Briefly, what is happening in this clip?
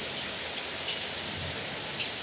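Heavy rain pouring down steadily in strong wind.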